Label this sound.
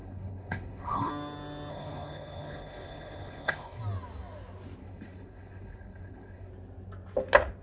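CNC machine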